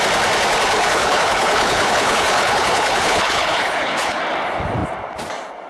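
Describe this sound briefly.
Very loud, distorted machine-gun fire, a continuous rapid rattle.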